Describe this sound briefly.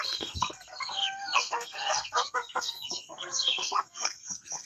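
A flock of chickens feeding on scattered rice, clucking and chattering almost without pause, mixed with the high peeping of young chicks.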